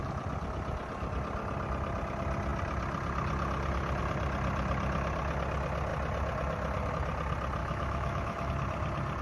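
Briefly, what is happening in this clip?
Ford 7000 tractor's turbocharged four-cylinder diesel engine idling steadily.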